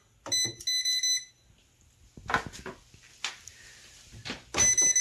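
Non-contact voltage tester beeping in two bursts of rapid high chirps, about half a second in and again near the end, as its tip passes over live parts of the breaker panel, signalling energized metal. A few soft knocks fall in between.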